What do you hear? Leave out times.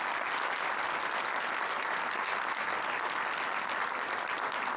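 Audience applauding, a dense, steady clapping that starts abruptly as the award is handed over.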